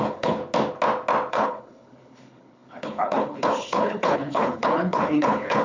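Ball end of a ball-peen hammer tapping a small copper washer on a steel bench block, texturing it with light, quick, regular strikes about three to four a second. The hammering pauses for about a second partway through, then resumes.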